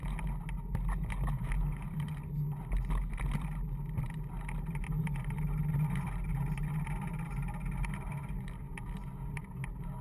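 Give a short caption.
Dog scooter's wheels rolling over a tarmac park path as a dog pulls it along: a loud, steady low rumble with scattered clicks and knocks.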